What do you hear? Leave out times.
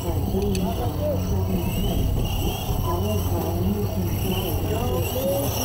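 Background voices at the track with the whine of RC short course truck motors, rising and falling as the trucks speed up and slow down.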